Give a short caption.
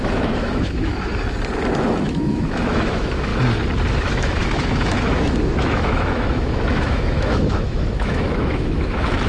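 Mountain bike tyres rolling fast over packed dirt with wind on the GoPro microphone.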